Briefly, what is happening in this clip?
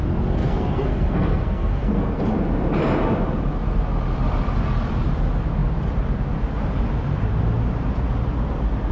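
Urban street ambience: a steady rumble of road traffic passing close by.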